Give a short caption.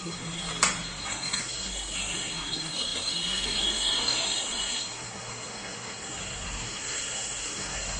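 Hands handling a bare power-adapter circuit board and its wires on a wooden bench.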